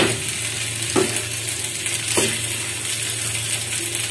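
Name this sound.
frying pan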